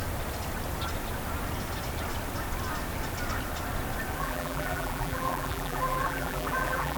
Soundscapes > Nature
morning geese - black river - 01.18.26
Canada geese fly overhead near the black river in the morning. Littlerock, Washington Recorded with Zoom H6 XY mic